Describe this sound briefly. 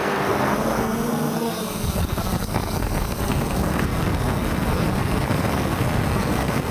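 3DR Solo quadcopter's electric motors and propellers humming steadily, picked up by the GoPro on the drone, over a constant rush of wind noise on the microphone.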